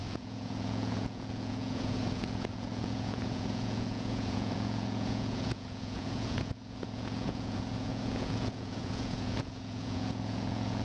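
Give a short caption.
Yamaha XV1600 Wild Star's V-twin engine running at a steady cruising speed, a low even drone with no revving, under wind noise rushing over the microphone.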